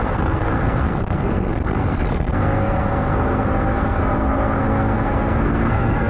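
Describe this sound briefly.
Yamaha MT-15's single-cylinder engine running as the bike is ridden, under heavy wind noise on the rider's microphone.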